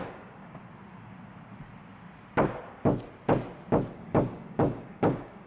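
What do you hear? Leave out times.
A white-headed mallet striking the plastic handle of a pair of Victorinox scissors, driving the blade point into a car's sheet-metal roof. Two single knocks come first.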